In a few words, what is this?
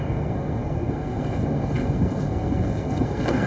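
snooker balls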